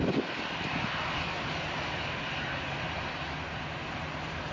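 Airbus A320-232 jet engines (IAE V2500 turbofans) running steadily as the airliner lands and rolls out on the runway. Short gusts of wind buffet the microphone at the start and near the end.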